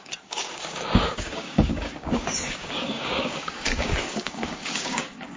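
Footsteps and scuffing on rocky ground: irregular rustles and clicks with a few soft low thumps, as someone picks their way down toward a cave.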